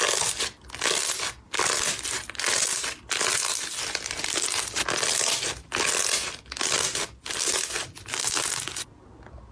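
Clear slime stretched, folded and squeezed in the hands, crackling and crinkling in a quick string of short bursts, a bit more than one a second, which stop about nine seconds in.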